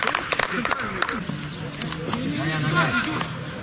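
Quick, irregular hand claps from a few people, dying away about a second in. Faint men's voices calling across the pitch follow.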